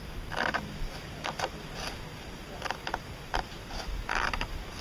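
A hand tool scratching lines into a weathered wooden board in several short, separate strokes, faint and dry.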